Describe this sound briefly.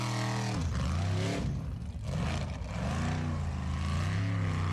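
Formula Offroad unlimited-class buggy's engine revving hard over and over, its pitch rising and falling as the tyres dig and spray dirt on a steep climb.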